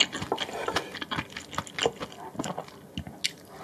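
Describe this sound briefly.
Close-miked eating: steady chewing and crunching of food, a dense run of small clicks and crackles, with a few sharper crunches now and then.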